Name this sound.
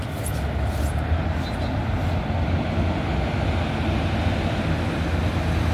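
trolleybus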